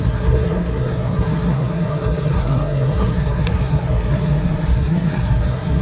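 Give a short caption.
Steady low rumble of an Embraer E175 airliner cabin on the ground, with a couple of steady hums over it.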